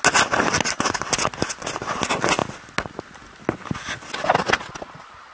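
Hurried footsteps with the clatter and scuffing of gear and an airsoft rifle as a player moves quickly: a dense run of irregular clicks and scrapes that stops about four and a half seconds in.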